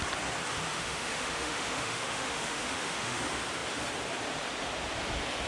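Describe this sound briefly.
Steady rush of water from the spring stream flowing through the cave.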